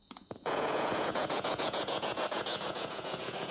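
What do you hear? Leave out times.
A ghost-hunting spirit box sweeping radio stations.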